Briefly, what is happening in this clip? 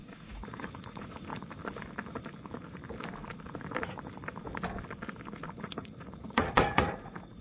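Fish simmering in coconut cream in a frying pan on a gas camp stove, a busy bubbling crackle.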